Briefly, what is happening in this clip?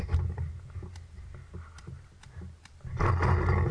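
Rumbling wind and movement noise on a head-mounted camera's microphone, with scattered sharp pops of paintball fire.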